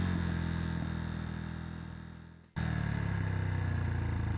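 Honda CRF150R's single-cylinder four-stroke engine, fitted with a 240 big-bore kit, dropping back from a rev and fading away over the first two and a half seconds, then, after an abrupt jump back in, idling steadily.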